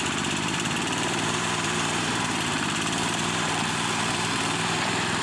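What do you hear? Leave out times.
Small engine of a Cranvel Little Digger tow-behind backhoe running steadily while its hydraulic boom digs into soil.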